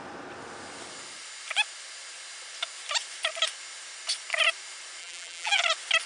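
An animal giving a series of short, high chirping calls, about a dozen in quick clusters, starting about one and a half seconds in and coming fastest near the end.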